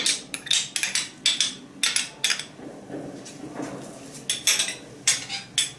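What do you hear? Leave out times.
A spoon tapping and scraping against a plastic blender jar as spoonfuls of fresh cream go in: irregular sharp taps in about three bursts.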